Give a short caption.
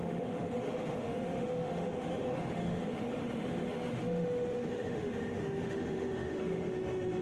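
Light attack aircraft's engine and airflow heard from inside the cockpit as it rolls down the runway.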